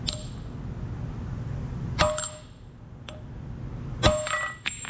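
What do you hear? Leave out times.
Hammer blows on the steel of a Caterpillar D10R final drive carrier, tapping a part that sits slightly high down flush.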